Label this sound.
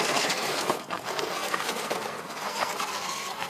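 RC car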